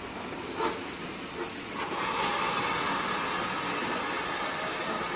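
Great Western steam locomotive moving slowly through a station, with a single knock about half a second in. From about one and a half seconds in, a loud, steady hiss of escaping steam sets in.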